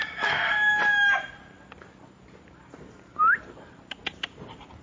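A rooster crowing in the distance: one held, level call lasting about a second and a half. About three and a half seconds in comes a single short, rising whistle from a person calling the dog, the loudest sound here.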